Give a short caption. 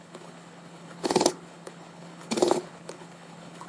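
Solder flux sizzling on a through-hole joint under the hot soldering iron.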